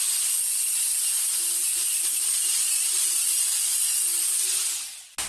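Small electric angle grinder running steadily as it chamfers the cut edge of a ceramic tile, a steady whine over a hiss. Near the end it is switched off and winds down, its pitch falling away.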